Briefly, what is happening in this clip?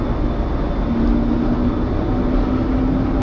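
Low-floor light rail tram running, heard from the cab: a steady rumble of wheels and running gear.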